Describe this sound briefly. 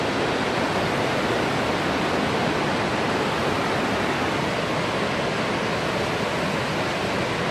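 Steady, even rushing noise, the kind made by running water.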